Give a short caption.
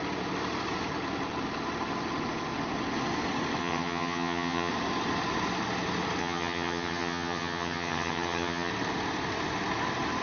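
A tractor-driven wheat thresher runs steadily while wheat is fed into it, making a constant mechanical din with a thin steady whine.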